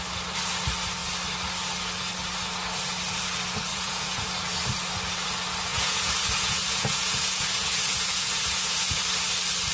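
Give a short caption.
Ground beef frying in soy-sauce seasoning in a nonstick pan, sizzling steadily.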